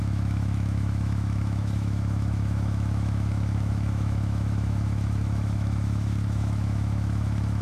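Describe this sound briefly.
Kawasaki W800 Street's air-cooled parallel-twin engine running at a steady cruise through its stock exhaust: a low, even exhaust note with hardly any change in engine speed.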